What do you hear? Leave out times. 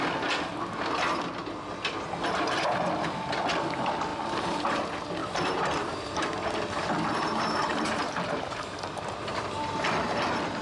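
Komatsu PC220 hydraulic excavator's diesel engine running under load while its bucket digs into and drags rocks down a rock pile, with stones clattering and knocking continuously.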